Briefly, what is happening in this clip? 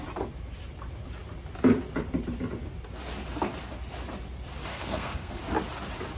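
Sporadic light knocks and taps, as of things being handled.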